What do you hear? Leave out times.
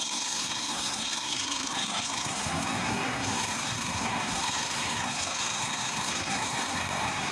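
A motor-driven lathe running steadily while a hand chisel scrapes into the spinning wooden spindle.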